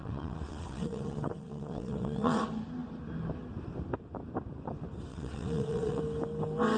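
Two long blasts of a multi-tone horn, each about a second and a half and each ending in a short louder burst, over a rumbling outdoor background.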